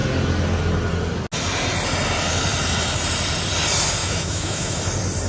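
Gas welding torch flame hissing steadily while a steel motorcycle exhaust pipe is welded to its silencer. The sound cuts out briefly about a second in.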